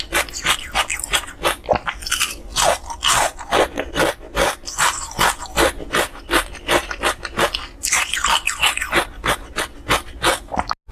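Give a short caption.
Ice being bitten and chewed close to the microphone: dense, rapid crunching.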